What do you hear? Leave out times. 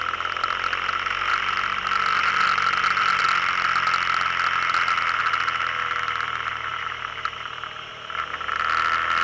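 Can-Am Spyder three-wheeler's engine running at road speed, its pitch rising and falling, under steady wind and road noise.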